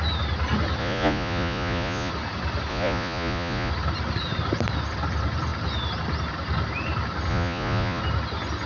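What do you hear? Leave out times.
Birds chirping in runs of short, quickly repeated high notes over the steady low hum of an idling vehicle engine, with a few sharp clicks.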